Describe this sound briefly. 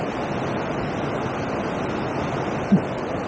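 Steady rush of water pouring over a river weir, an even roar.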